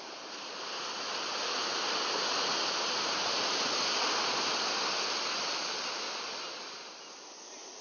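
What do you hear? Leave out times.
Ocean surf breaking and washing up a beach.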